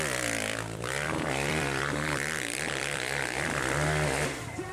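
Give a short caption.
Trail motorcycle engine revving up and easing off over and over.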